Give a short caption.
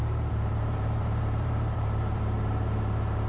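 Cessna 172's piston engine and propeller droning steadily, heard from inside the cabin.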